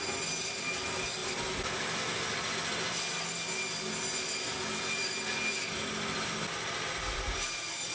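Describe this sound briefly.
Meat band saw running steadily with a constant motor hum, its blade cutting a lamb carcass into rib racks and chops.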